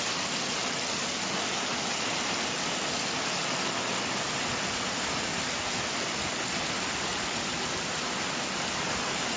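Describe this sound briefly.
Heavy downpour: rain falling steadily and hard onto a flooded street, with water streaming off the edge of an awning.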